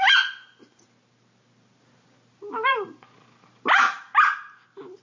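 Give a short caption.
West Highland white terrier puppy giving short, high-pitched play barks while rolling on its back.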